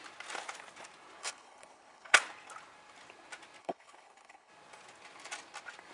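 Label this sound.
airsoft rifle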